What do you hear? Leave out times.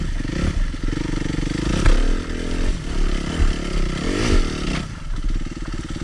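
Suzuki RM-Z250 single-cylinder four-stroke dirt bike engine, heard close up from on the bike.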